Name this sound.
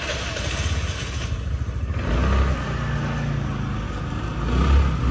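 vehicle engine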